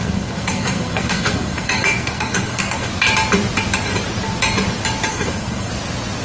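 Irregular light metallic clinks and taps as steel socket head cap screws are handled and threaded in by hand into an aluminum motor adapter plate, the sharpest clinks about one and a half and two and a half seconds in, over a steady low hum.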